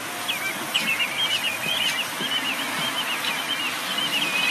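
Small birds chirping and twittering in quick runs of short, high calls, over quiet outdoor background noise.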